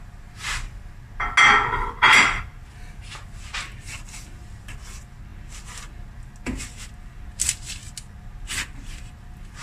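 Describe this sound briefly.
Hands moving raw lamb chops about on a parchment-lined baking tray, with soft rustling of the baking paper and meat throughout.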